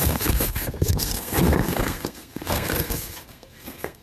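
Cardboard and plastic packaging rustling and scraping as a boxed item is pulled out, in irregular handling noises with a louder bump about one and a half seconds in.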